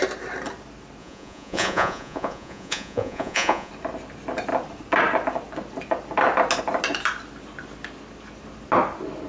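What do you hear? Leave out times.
A wooden spoon knocking and scraping against the inside of a glass jar of olives while fishing the olives out: a run of irregular clinks and knocks.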